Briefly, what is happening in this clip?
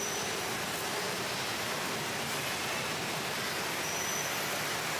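Steady traffic noise of a busy city road, an even rush of passing vehicles with no single standout event.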